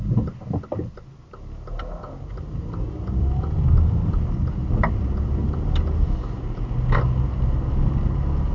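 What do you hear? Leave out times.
Car driving on a wet road, heard from inside the cabin: a steady low rumble of tyre and road noise.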